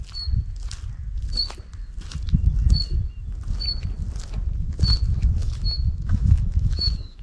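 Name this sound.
footsteps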